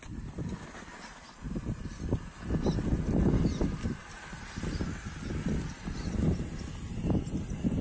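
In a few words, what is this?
RC crawler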